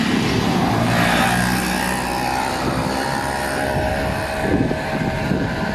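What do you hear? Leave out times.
Road traffic passing on a busy street: cars, motorbikes and three-wheelers going by steadily.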